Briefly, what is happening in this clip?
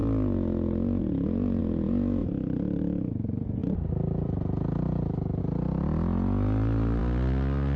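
Yamaha YZ400F four-stroke single-cylinder engine of a three-wheeler conversion being ridden hard, its pitch repeatedly climbing and falling away as it revs up and eases off.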